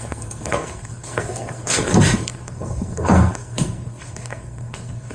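Footsteps on a concrete floor: a few soft scuffs about a second apart.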